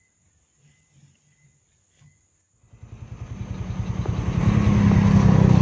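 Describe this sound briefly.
Motor vehicle engine running with a fast, even pulse.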